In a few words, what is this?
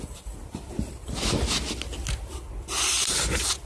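handling noise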